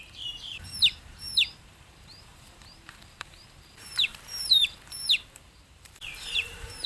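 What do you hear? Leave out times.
A bird chirping: short, sharp calls that fall steeply in pitch, coming one or two at a time with pauses between them.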